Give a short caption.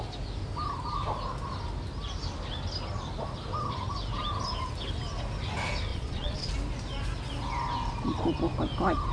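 Birds chirping continuously.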